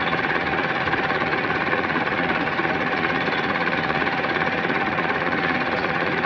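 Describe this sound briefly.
Cine film projector running: a steady, rapid mechanical clatter from the film transport, with a constant tone under it.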